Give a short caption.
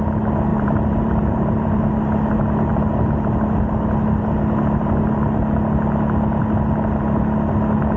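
Royal Enfield Scram 411's 411 cc single-cylinder engine running at a steady cruising speed under way. The engine note holds one constant pitch throughout, with no gear changes or revving.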